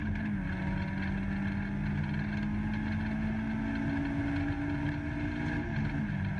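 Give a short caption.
Peugeot 205 GTi race car's four-cylinder engine running under load, loud inside the stripped cabin.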